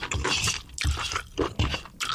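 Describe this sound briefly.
Close-miked chewing of crunchy food.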